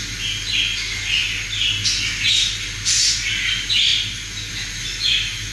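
Birds chirping in short, irregular calls, a few each second, over a faint low steady hum.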